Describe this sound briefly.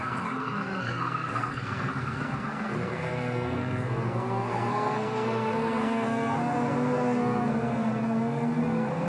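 A pack of 1600cc autocross cars racing on a dirt track, several engines revving up and down at once as they slide through a corner.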